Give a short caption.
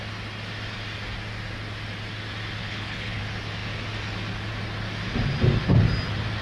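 Steam train drawing nearer, its rumble growing steadily louder.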